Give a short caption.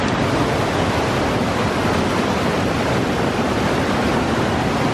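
Mountain creek waterfall cascading over boulders: a loud, steady rush of falling water.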